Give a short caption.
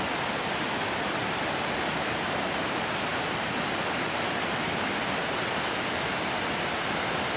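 River water rushing over granite ledges and a small falls at a rocky shoal, a loud, steady, even rush.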